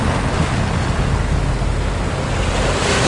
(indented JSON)
{
  "title": "富岡港, Taitung City - nearby fishing port",
  "date": "2014-09-06 09:11:00",
  "description": "Sound of the waves, At the seaside, In the nearby fishing port, The yacht's whistle, Fighter flying through\nZoom H6 XY +Rode NT4",
  "latitude": "22.79",
  "longitude": "121.19",
  "altitude": "4",
  "timezone": "Asia/Taipei"
}